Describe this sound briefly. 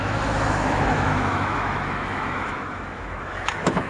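A passing vehicle.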